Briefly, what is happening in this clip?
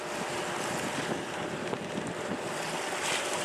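Wind buffeting the microphone over the rush of waves and water past a sailing yacht under sail, steady with a few brief gusty spikes. A faint steady hum sits underneath.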